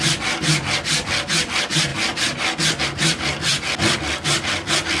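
Handsaw cutting through an oak rafter in quick, even strokes, about five a second. This is the last stretch of a half-lap cut, freeing the offcut.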